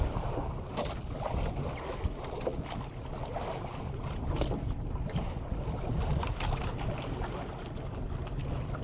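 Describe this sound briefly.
Wind rushing over the microphone aboard a small fishing boat at sea, over a steady low rumble of boat and water noise.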